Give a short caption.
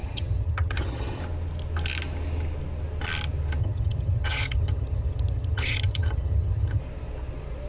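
Small metal parts of a lathe guard assembly being worked by hand with a small hand tool.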